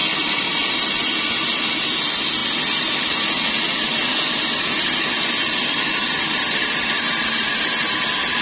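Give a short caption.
Band sawmill running, its blade sawing lengthwise through a large pine log: a steady, even mechanical noise.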